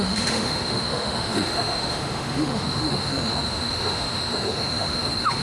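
Night insects chirring at one steady high pitch, with faint low wavering sounds and a few soft clicks beneath.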